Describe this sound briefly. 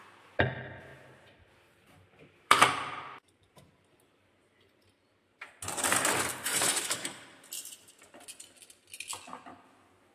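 Marbles and a toy car clattering down a wooden HABA marble run: a couple of wooden knocks early on.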